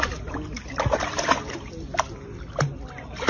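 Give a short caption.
Water splashing irregularly as a dog wades into a lake and starts swimming, its front legs paddling.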